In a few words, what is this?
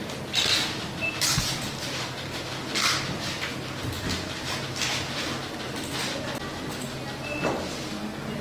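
clicks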